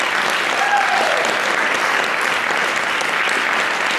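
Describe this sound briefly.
Audience applauding steadily, a dense patter of many hands clapping.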